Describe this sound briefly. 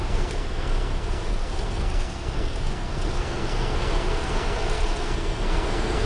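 Interior ride noise of a 2015 Gillig Advantage transit bus under way: a loud, steady low rumble of drivetrain and road.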